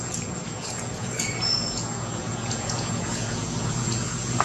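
Steady outdoor background of low hum and hiss with a thin high tone, broken by a few faint clicks and one brief high chirp about one and a half seconds in.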